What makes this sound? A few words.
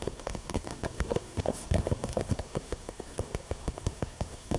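tapping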